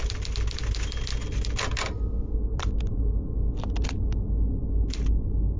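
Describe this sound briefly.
Typing.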